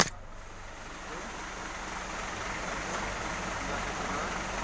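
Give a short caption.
A truck's diesel engine idling steadily, heard from inside the cab.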